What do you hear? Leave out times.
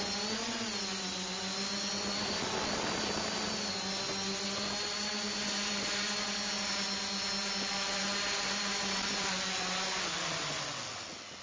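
S550 hexacopter's electric motors and propellers running with a steady hum and a thin high whine, picked up at close range by the camera on the craft. Gusts of wind rush over the microphone in places, and the pitch wavers as the craft manoeuvres.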